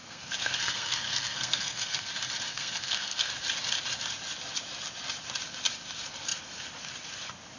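Paper tissue rubbed over a crackle-textured canvas, a dry scratchy rustling full of small scrapes, wiping excess dark pigment off the surface so that it stays in the cracks. It starts about half a second in and stops just before the end.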